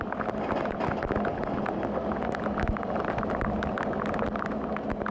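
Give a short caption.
Heavy rain falling.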